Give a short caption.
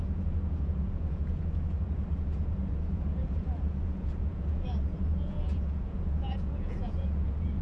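A standing Long Island Rail Road diesel train with bi-level coaches idles at the platform, giving a steady low rumble throughout.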